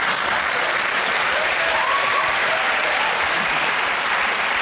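Studio audience applauding, a dense, steady clapping that holds at one level throughout.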